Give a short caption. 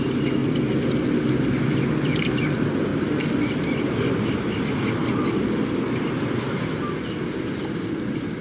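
Outdoor field ambience: a steady low rumbling noise with a faint, continuous high-pitched insect drone over it.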